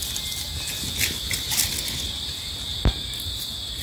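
Insects droning steadily in a high, even tone, with faint rustling of dry leaf litter as a hand picks a mushroom. About three seconds in comes a single sharp tap, the loudest sound here.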